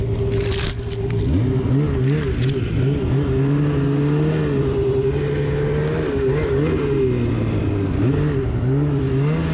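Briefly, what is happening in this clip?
2016 Polaris RMK 800 snowmobile's two-stroke twin, fitted with a Bikeman aftermarket exhaust, running at low trail speed with the throttle worked on and off constantly, so the engine note keeps rising and falling.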